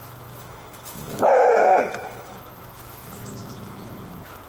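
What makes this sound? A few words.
dog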